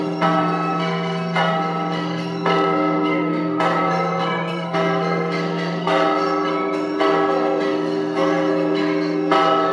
Суздаль, Владимирская обл., Россия - Bell concert
One of the bell concerts in the Spaso-Efimiev Monastery (Monastery of Saint Euthymius), which take place in the beggining of every hour in a day.
Recorded with Zoom H2n near the bell tower.
Владимирская область, Центральный федеральный округ, Россия